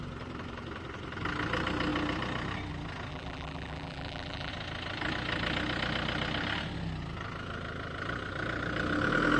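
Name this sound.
truck engine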